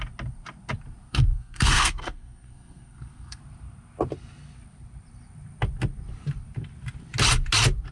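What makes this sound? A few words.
cordless drill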